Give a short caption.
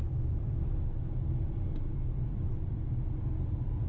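Western Star heavy rigid truck's diesel engine and drivetrain rumbling steadily while driving, heard from inside the cab as a deep drone.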